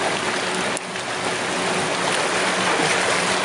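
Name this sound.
sea waves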